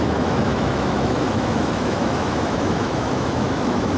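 JR East 205 series 3100 electric commuter train rolling in slowly, heard as a steady low rumble and hiss.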